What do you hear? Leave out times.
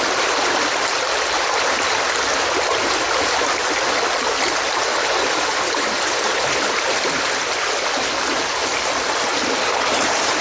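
Stream water rushing steadily through an opened beaver dam.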